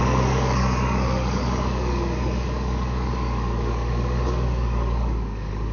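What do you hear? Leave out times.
JCB 3DX backhoe loader's diesel engine revving hard under heavy load as the stuck machine works itself out of soft mud. The engine runs in long high-revving pushes, broken by short dips about half a dozen times.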